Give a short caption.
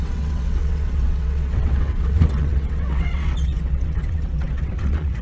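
UAZ off-road vehicle's engine running as it drives slowly along a rough forest dirt track.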